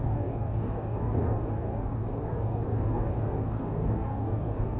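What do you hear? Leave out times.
Motorhome driving at highway speed, heard from inside the cab: a steady low engine drone with tyre and road noise.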